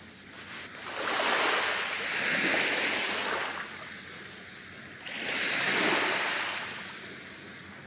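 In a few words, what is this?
sea waves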